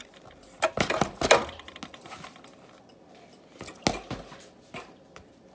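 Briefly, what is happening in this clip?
Punches landing on a hanging heavy bag: irregular thuds, some in quick succession, with the bag's suspension chain jangling.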